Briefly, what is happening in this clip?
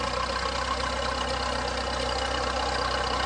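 1941 McCormick-Deering Farmall H tractor's four-cylinder engine running steadily at low speed while pulling a towed hay baler.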